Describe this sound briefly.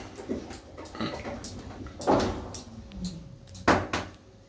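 Old Stigler passenger lift arriving at the ground floor.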